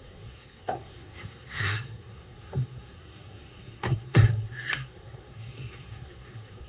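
A plastic scoop and a metal mesh sieve knocking and scraping as flour is scooped into the sieve and sifted: about six short taps and rustles, the loudest a little past the middle.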